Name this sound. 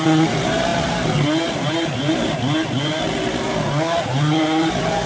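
chainsaw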